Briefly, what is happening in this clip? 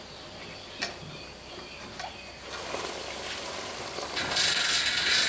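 Workshop handling noises from cleaning around a tractor's fuel filter head with a cloth. There is faint rubbing and a sharp click.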